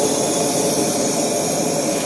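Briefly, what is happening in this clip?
MSR WhisperLite liquid-fuel camp stove burning steadily with an even hiss inside a homemade sheet-metal aircraft-engine preheater.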